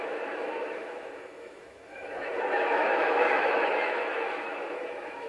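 Stand-up comedy audience laughing: a wave of crowd laughter that dips about one and a half seconds in, swells again and then slowly fades.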